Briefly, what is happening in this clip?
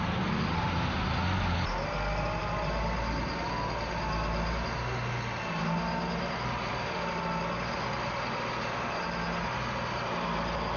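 Dump truck engine running steadily under load.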